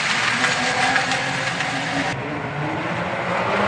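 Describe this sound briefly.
Prewar American Flyer O gauge electric toy train running on its track: a steady motor hum and whir, with the wheels rattling over the rails.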